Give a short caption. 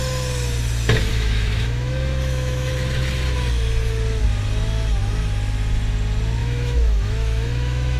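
Mustang compact wheel loader working under load: its engine drones steadily, the pitch sagging and recovering again and again as the bucket pushes into and lifts the grass pile.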